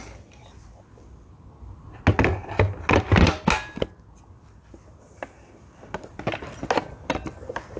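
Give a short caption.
Knocks and clicks from an upright vacuum cleaner being handled while its motor is off.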